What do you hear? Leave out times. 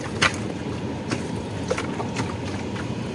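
Handling of a cast net and its catch in a wooden boat.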